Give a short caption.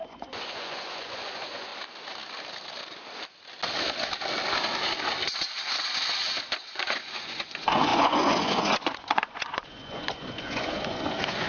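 Skateboard rolling on pavement.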